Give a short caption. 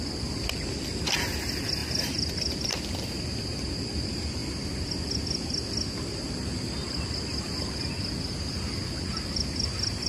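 Insects calling in grass.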